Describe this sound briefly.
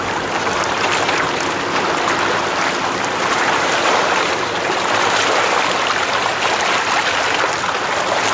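Water washing and lapping.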